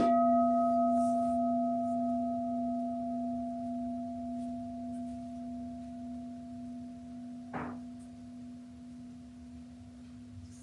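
Buddhist bowl bell struck once with a wooden striker, ringing on with a deep hum and a few higher overtones that slowly fade away. A short soft rustle about eight seconds in.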